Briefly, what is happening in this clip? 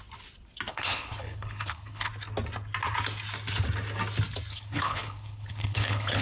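Irregular plastic clicks, taps and rattles of a dash bezel being worked on by hand: a 12-volt power socket is pried out with a screwdriver and a flush-mount USB/aux adapter is fitted in its place.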